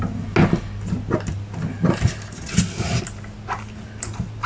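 Scattered light clicks and knocks of a 1/8 scale RC truggy chassis being handled, its suspension pushed down and let back up by hand.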